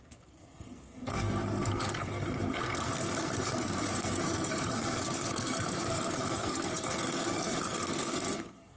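A motor starts abruptly about half a second in and runs loud and steady. It cuts out briefly near the end, then starts again.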